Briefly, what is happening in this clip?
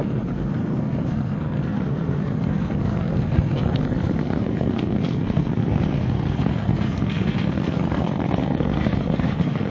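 Steady low rumble of the Delta IV Heavy's three RS-68 rocket engines at full thrust during ascent.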